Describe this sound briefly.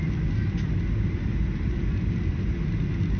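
Cabin noise inside a Boeing 737-800 on approach with flaps out: a steady low rumble from the CFM56-7B engines and airflow, with a faint steady high whine above it.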